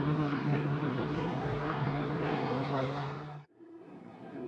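BMW M4 GT3's twin-turbo 3.0-litre inline-six running as the race car pulls away, its engine note slowly fading. About three and a half seconds in, the sound cuts off abruptly and a fainter, distant engine note starts, its pitch climbing steadily.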